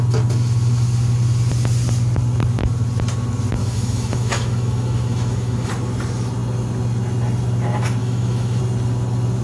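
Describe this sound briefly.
Steady low hum.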